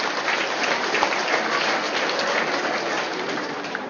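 An audience of children and adults applauding, many hands clapping, dying away near the end.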